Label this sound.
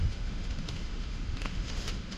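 dry leaves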